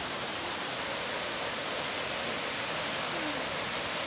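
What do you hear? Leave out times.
Waterfall rushing: a steady, even noise that holds level throughout, with faint brief voices barely showing under it.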